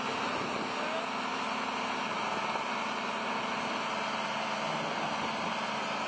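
Excavator's diesel engine running steadily close by.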